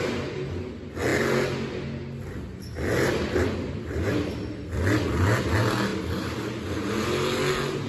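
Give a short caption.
Monster truck's supercharged V8 engine revving hard during a freestyle run, its pitch climbing and dropping back over and over as the truck accelerates between jumps.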